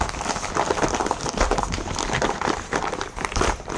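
Newspaper crinkling and rustling as it is rolled and folded tightly around a stack of bangles, with a few sharper crackles.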